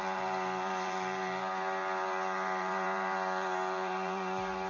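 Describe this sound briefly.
Y25 hybrid crop-spraying drone in flight: a steady, even-pitched drone from its engine-generator and rotors, the pitch wavering slightly now and then.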